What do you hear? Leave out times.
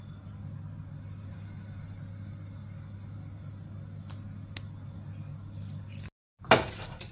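A steel spoon clinking and scraping against a stainless-steel pan as a thick ragi flour mixture is stirred.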